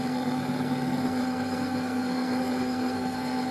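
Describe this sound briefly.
Metal lathe running at a steady speed, a constant hum with a higher whine over it, while a small metal pin is turned and finished in its chuck.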